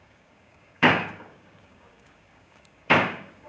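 Two sharp knocks, about two seconds apart, each dying away over about half a second.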